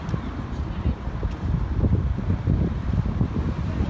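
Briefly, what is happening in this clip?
Steady city road traffic around a large roundabout.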